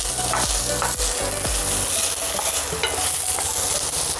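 Minced garlic and ginger sizzling in a stainless steel frying pan, with a spatula stirring and scraping across the pan bottom in repeated strokes.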